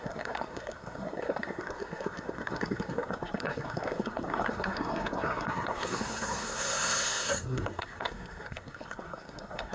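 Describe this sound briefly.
A scuba diver breathing through a regulator underwater.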